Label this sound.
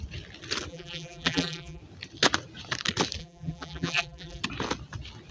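footsteps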